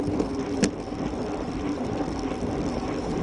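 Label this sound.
wind noise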